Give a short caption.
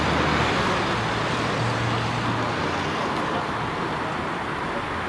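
Steady urban traffic noise.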